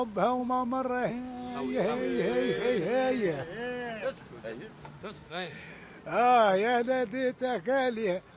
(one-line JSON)
{"title": "زنقة الشماعية, سوق البلاغجية, Tunis, Tunisie - Tunis - Souk", "date": "2017-06-14 11:00:00", "description": "Tunis\nAmbiance dans le Souk", "latitude": "36.80", "longitude": "10.17", "altitude": "28", "timezone": "Africa/Tunis"}